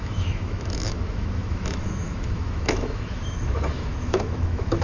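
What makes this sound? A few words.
plastic barrel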